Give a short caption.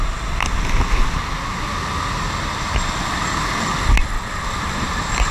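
A go-kart running on an indoor track gives a steady rushing noise, broken by several sharp knocks.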